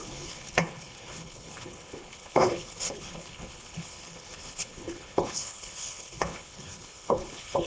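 Chopped vegetables and beef frying in a pan with a steady sizzle, stirred by a utensil that gives a few sharp clicks and scrapes against the pan.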